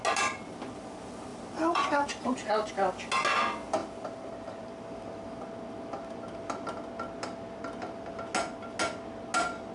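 A spatula scraping and knocking against a nonstick frying pan and a stainless steel saucepan as sausage mixture is scraped from the skillet into the pot of stuffing and stirred. There are clusters of clanks near the start, one and a half to three and a half seconds in, and again about eight and a half to nine and a half seconds in.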